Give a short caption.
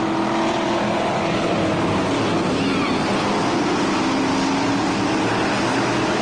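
Several dirt-track stock car engines racing, their pitch rising and falling as they throttle on and off around the oval. Very loud and continuous.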